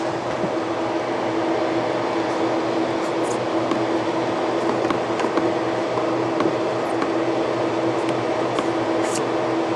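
HP ProLiant server booting, its cooling fans running with a steady rush and a constant hum, mixed with the fan of a DTS projector resting on top of it. A few faint ticks come through the noise.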